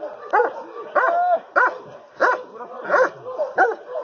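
A dog barking repeatedly: short rising-and-falling barks, about one every two-thirds of a second.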